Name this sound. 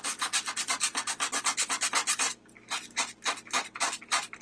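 sandpaper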